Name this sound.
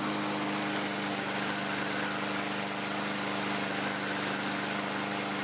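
lawn mower engine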